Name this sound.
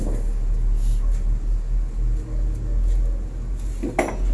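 knock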